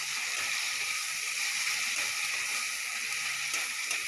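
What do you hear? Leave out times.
Grated tomato and masala paste sizzling steadily in hot oil in a steel kadai, stirred with a metal spatula that scrapes and clicks against the pan now and then.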